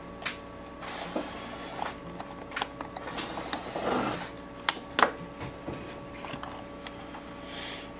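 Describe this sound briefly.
Hand tools and plastic generator panel parts being handled.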